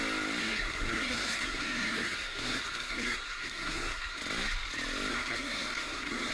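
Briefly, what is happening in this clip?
Dirt bike engine revving up and dropping off again and again as the throttle is worked, with the bike rattling and clattering over rough trail and a few sharp knocks.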